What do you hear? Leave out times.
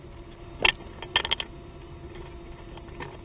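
Plastic cling film crackling and crinkling as it is pulled from the roll and wrapped tightly around a fish fillet. The crackles come irregularly, with a few sharper, louder ones.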